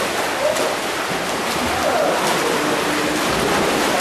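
Water polo players splashing and churning the water in an indoor pool hall, heard as a steady rush of water noise. Faint, distant voices call out now and then.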